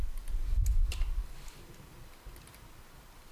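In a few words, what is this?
computer mouse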